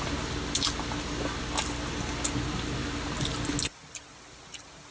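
Close-up chewing of food with the mouth closed, with a few sharp mouth clicks, over a steady low hum with a droning tone that cuts off abruptly about three and a half seconds in; only faint chewing ticks remain after that.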